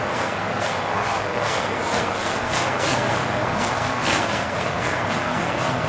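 Paintbrush stroking black oil paint onto a plywood cabinet's plinth: short brushing swishes, about two a second, over a steady background hiss.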